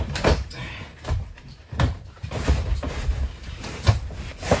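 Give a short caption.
Irregular clanks, knocks and clatter of a school bus bench seat being dismantled, its back lifted off the metal frame.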